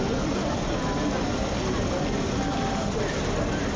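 Busy street ambience: indistinct chatter of passers-by over a steady background of street and traffic noise.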